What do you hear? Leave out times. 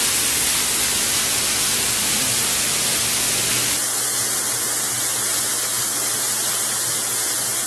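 Indoor waterfall splashing down a stone wall, a loud, steady rushing hiss.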